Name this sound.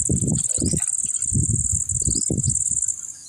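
crickets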